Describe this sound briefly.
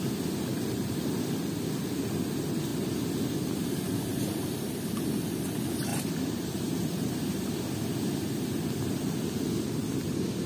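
Steady low rumble of fast-flowing, foaming river water.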